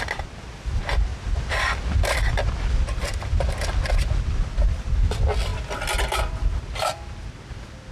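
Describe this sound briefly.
A series of light metal clinks and scrapes as a folding gas stove and an aluminium mess tin, with its wire rack and lid, are handled and set down on an aluminium table. A low wind rumble on the microphone runs underneath.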